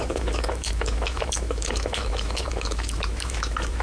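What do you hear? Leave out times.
Close-miked chewing and biting of black bean noodles and glazed fried chicken, with frequent sharp mouth clicks and smacks. A steady low hum sits underneath.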